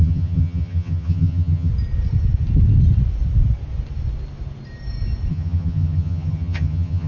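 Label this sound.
ratchet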